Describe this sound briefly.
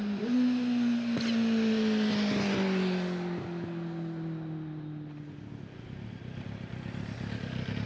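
Kawasaki Z750's inline-four engine, fitted with an aftermarket exhaust, accelerating and revving through the gears.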